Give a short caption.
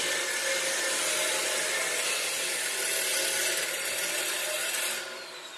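Angle grinder cutting steel, a harsh grinding whine.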